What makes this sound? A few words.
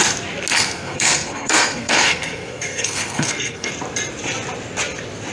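hammer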